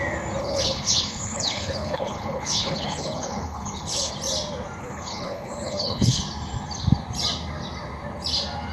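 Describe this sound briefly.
Small birds chirping, many short high calls overlapping throughout, over a steady low background hum.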